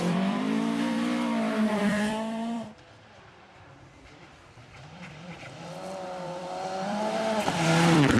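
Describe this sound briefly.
Two rally car engines, one after the other, driven hard on gravel. Each revs up and down through gear changes and lifts and is loudest as the car passes close.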